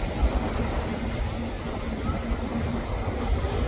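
Motorboat running at speed through choppy water: a steady engine drone over the wash of waves, with a low rumble of wind on the microphone.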